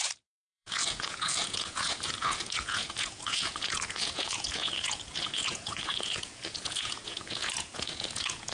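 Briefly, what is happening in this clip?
Close-up biting and chewing of mango slices.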